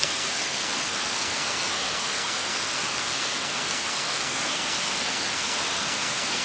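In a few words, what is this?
water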